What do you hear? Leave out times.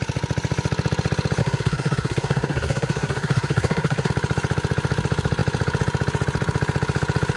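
Walk-behind tractor's small engine running steadily under load as it pulls a spinner potato digger through the soil, with a fast, even firing beat.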